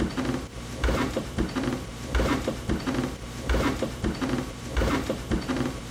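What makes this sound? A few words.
footsteps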